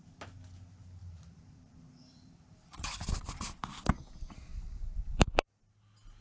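Camera handling noise: a hand grips and carries the camera, giving a run of loud knocks and rubbing on the body right at the microphone for about two and a half seconds, which cuts off suddenly. Before that there is only a faint low hum and a light tap.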